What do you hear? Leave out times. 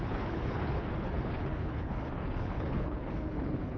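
Loud, steady wind rush on the camera microphone from riding at around 40 km/h. Under it is a faint hum from a knobby fat tyre rolling on asphalt, wavering in pitch.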